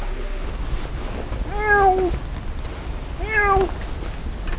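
A brown tabby cat shut in a pet carrier meowing three times, about a second and a half apart, each call rising and then falling in pitch.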